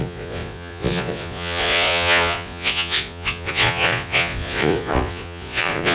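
Irregular sharp clicks and taps, a dozen or so, with a brief soft rustle about one and a half seconds in; the loudest click comes near the end.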